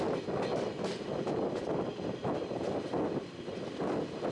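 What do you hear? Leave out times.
Passenger train running at speed, heard from inside the carriage.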